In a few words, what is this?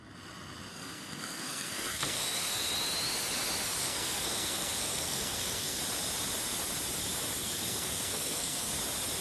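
rocket engine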